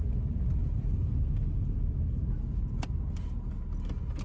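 Low, steady rumble of a car's engine and tyres heard from inside the cabin as it is driven slowly into a parking spot, with a couple of sharp clicks about three seconds in and near the end.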